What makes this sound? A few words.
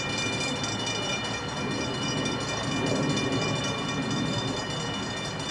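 crossing bell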